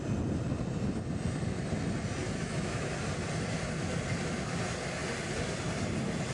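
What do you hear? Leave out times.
Eurocopter EC145 helicopter running on the ground with its main rotor turning.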